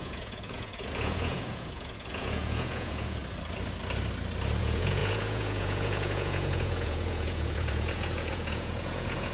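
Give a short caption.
Toyota Land Cruiser BJ40's four-cylinder diesel engine running with the hood open.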